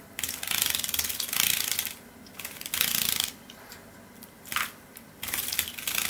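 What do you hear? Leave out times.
Cream Java sparrow bathing in a shallow plastic dish of water.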